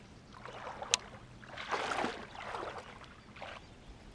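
Baitcasting reel in use during a cast and retrieve: a single sharp click about a second in, with a few short rushing noises around it.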